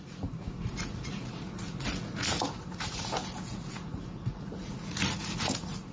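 A cleaver chopping an onion on a plastic cutting board: irregular knocks of the blade on the board and crisp cuts through the onion and its dry skin, loudest about halfway through and near the end. A low steady hum runs underneath.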